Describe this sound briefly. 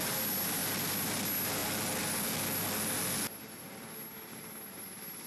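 Steady noise of a parked Sea King helicopter's engines running, with a thin high whine.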